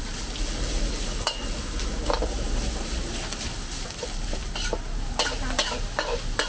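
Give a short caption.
Stir-frying in a wok: food sizzles steadily while a metal spatula clanks and scrapes against the pan.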